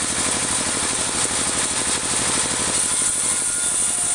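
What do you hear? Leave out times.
Band saw running steadily while it rips dry teak offcuts into 2 cm boards. Its sound changes in tone several times as the wood is fed through the blade.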